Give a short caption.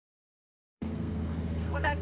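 A motor vehicle engine idling with a steady low hum, voices talking over it.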